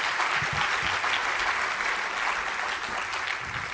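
Audience applauding, a light, steady patter of many hands that slowly tails off toward the end.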